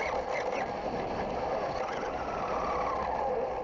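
Electric radio-controlled monster truck driving on pavement, heard from a camera mounted on it: a steady motor whine over tyre and wind noise, easing off near the end.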